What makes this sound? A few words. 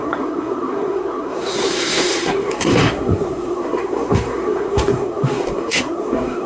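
room tone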